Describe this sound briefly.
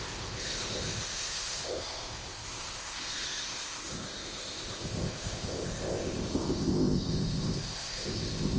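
Kranzle 1122TST electric pressure washer running with the spray gun's trigger held, its water jet hissing steadily against the car's body as road salt and grime are rinsed off.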